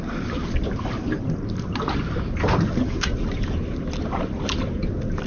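Small boat sitting on the water: a steady low wash of water against the hull with wind on the microphone, and a few light knocks scattered through.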